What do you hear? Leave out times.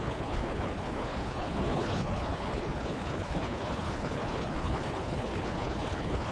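Waterfall pouring steadily: a dense, even rush of falling water close to the microphone.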